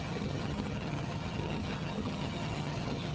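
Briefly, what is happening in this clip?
Autorack freight cars rolling past close by: a steady rumble of steel wheels on rail.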